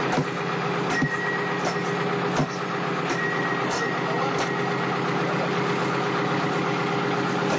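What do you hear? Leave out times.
A fishing boat's engine running with a steady drone, with a few sharp knocks now and then over it.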